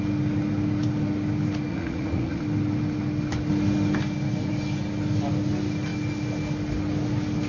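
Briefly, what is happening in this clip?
Electric dough sheeter running, a steady motor hum with a low drone as dough is rolled into thin sheets, with occasional faint clicks.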